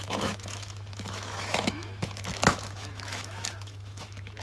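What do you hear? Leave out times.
Cardboard parcel wrapped in plastic packing tape being cut and pulled open by hand: crinkling and tearing of tape and plastic with irregular scrapes and sharp snaps.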